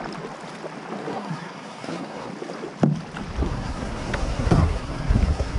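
Sea water sloshing and washing around a Feelfree Nomad kayak and nearby rocks as it is paddled. A sharp knock about two and a half seconds in, then wind rumbling on the microphone.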